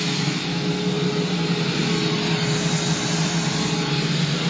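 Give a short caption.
Hoover Preferred (Spirit) U5018 upright vacuum cleaner switched on.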